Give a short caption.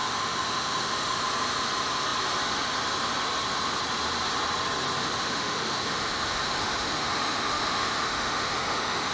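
Band sawmill blade cutting lengthwise through a teak beam: a loud, steady whine over hiss.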